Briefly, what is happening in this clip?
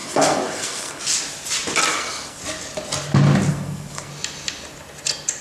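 Irregular clicks, knocks and clinks of small metal parts and effects gear being handled on a wooden table.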